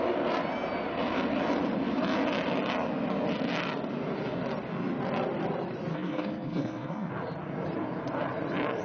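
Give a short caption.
MiG-29 fighter's twin RD-33 turbofan engines as the jet flies overhead: a loud, steady jet noise with no break.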